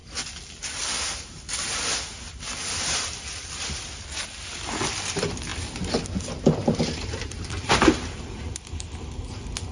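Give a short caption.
Bonfire of garden waste, dry sticks and green leaves, crackling and popping, with a few sharp snaps and the rustle of debris being handled.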